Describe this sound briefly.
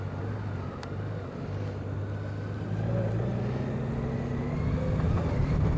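Honda Gold Wing's flat-six engine running at low riding speed, its pitch drifting gently up and down.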